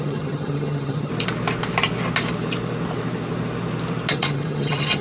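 Person eating close to the microphone: chewing, with scattered sharp clicks of a spoon and fork against the dish, the sharpest just past four seconds in. A steady low hum lies underneath.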